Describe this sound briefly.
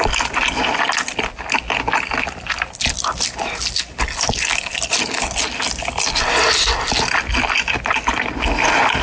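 Crunchy food bitten and chewed close to the microphone: a continuous run of crisp, irregular crackles.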